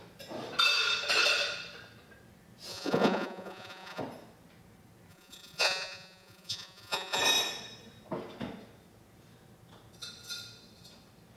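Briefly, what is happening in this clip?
Hard household objects being handled and set down: irregular clatters and knocks, some with a short ringing clink like ceramic or glass, spread through the whole stretch.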